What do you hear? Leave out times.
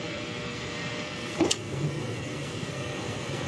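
Gas furnace burners being shut off and relit several times.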